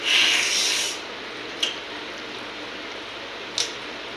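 A loud slurp lasting about a second, as pakhala (fermented rice water) is drunk from a steel bowl, followed by two short clicks, over a steady low hiss.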